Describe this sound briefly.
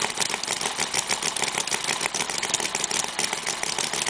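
Hand-built miniature V8 model engine, spark-ignited with an OS model-airplane carburetor and 3/4-inch bore and stroke, running steadily with a fast, even firing.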